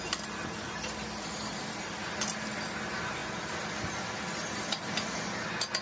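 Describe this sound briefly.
Crankshaft production machinery running.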